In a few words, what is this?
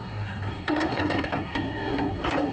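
welding machine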